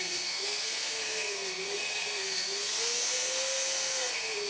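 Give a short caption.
Electric stainless-steel grain and spice pulverizer's high-speed motor running with a loud, steady whine.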